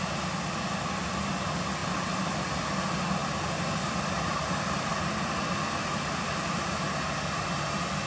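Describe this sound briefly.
Boeing 737-800's CFM56-7B turbofan engines running at low taxi power as the airliner taxies.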